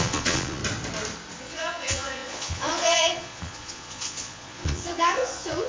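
Indistinct voices talking and exclaiming in short bursts, with a few dull knocks and handling bumps close to the phone. The loudest is a thump at the very start.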